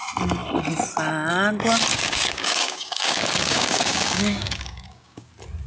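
Plastic bag of potting soil crinkling and rustling as soil is poured from it into a pot, in two spells of about a second and a half each. A short wavering vocal sound comes just before.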